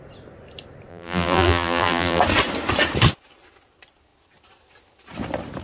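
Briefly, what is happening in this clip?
Rustling and crackling of leaves and undergrowth, in two bursts.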